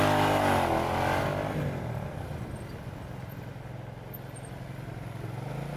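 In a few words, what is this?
motorcycle engine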